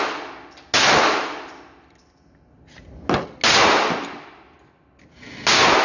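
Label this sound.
steel target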